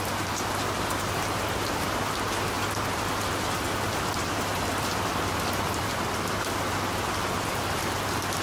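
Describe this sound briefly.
Steady rain falling, with scattered ticks of individual drops over an even hiss and a low steady hum underneath.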